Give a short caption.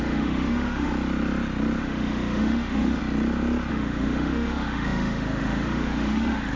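2001 KTM EXC 400 dirt bike's four-stroke single-cylinder engine running, its pitch wavering up and down with the throttle.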